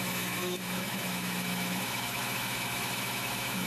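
Taig CNC mini mill's spindle running with a diamond-cut router bit milling carbon fiber plate: a steady high hiss and whine with a low hum underneath. The hum drops out for about two seconds midway.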